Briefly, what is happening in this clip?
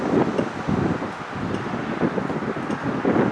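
Victorian Railways R-class steam locomotive R707 working under steam, its exhaust giving a continuous, uneven chuffing.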